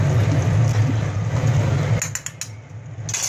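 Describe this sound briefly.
Pan of sopas boiling on the stove with a steady low rumble.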